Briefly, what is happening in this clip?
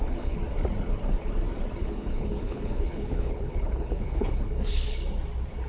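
Outdoor ambience by a railway station: a steady low rumble of road traffic and station noise.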